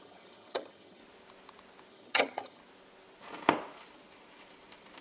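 Onkyo PL-25F linear-tracking turntable's control buttons and tonearm mechanism clicking as the arm is sent out over the record: a soft click under a second in, a sharp double click about two and a half seconds in, and the loudest, deepest knock about three and a half seconds in.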